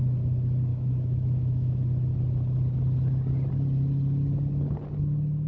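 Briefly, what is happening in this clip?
Ford Mustang's engine running as the car drives along, a steady low drone heard from the open convertible's cabin.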